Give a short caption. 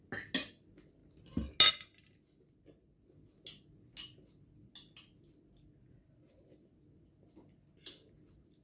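Cutlery clinking against a plate and a small glass bowl: a quick run of sharp clinks, some ringing briefly.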